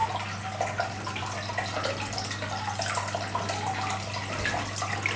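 Water trickling and dripping in the aquarium's opened rear filter chamber, quiet and uneven, with a faint steady low hum underneath.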